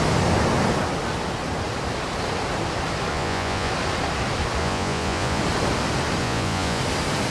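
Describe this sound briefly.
Heavy ocean surf from a tropical-storm swell.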